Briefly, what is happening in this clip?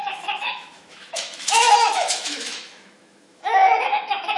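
Baby laughing hard in repeated bursts of belly laughs.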